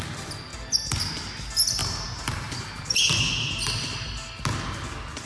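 A basketball being dribbled on a wooden sports-hall floor, one bounce about every second, with short high squeaks from sneakers on the floor between bounces.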